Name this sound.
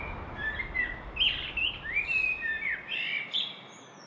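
bird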